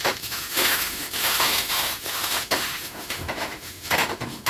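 Plastic packaging wrapper being crumpled and crinkled in the hands, in irregular crackles, with a louder knock about four seconds in.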